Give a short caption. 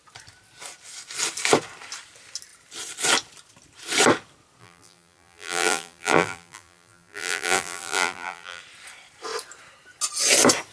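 Large knife slicing through a head of cabbage on a wooden chopping board.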